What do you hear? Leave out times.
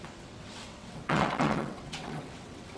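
A house front door being opened and shut.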